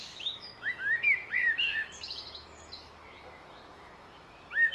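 Birds chirping: a quick string of short, rising-and-falling chirps for about three seconds, a quieter lull, then more chirps near the end.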